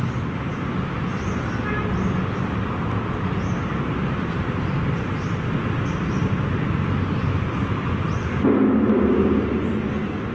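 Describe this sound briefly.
Steady outdoor background rumble like distant traffic.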